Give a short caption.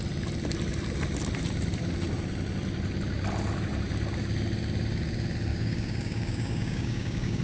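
A small engine running steadily at a constant speed, with a few faint clicks over it.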